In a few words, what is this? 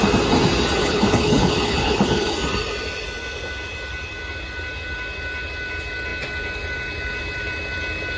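passenger train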